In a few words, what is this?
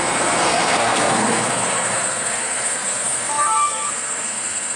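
passing vehicles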